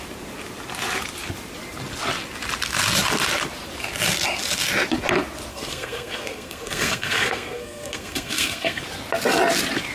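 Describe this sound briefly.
Fresh leafy herbs and greens being handled, leaves rustling and crinkling in irregular bursts, with scattered sharp knocks.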